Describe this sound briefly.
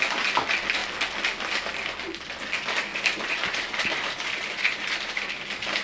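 Ice cubes rattling in a plastic shaker cup, shaken hard and continuously to mix a powdered energy drink.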